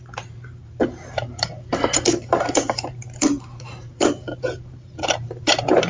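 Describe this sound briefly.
Irregular hard plastic clicks and clacks as the toy garbage truck's side-loader arm and a toy bin are handled, ending in a short rattling scrape.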